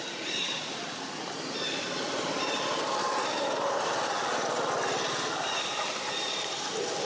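A passing vehicle: a steady noise that swells to a peak about three to four seconds in, then fades.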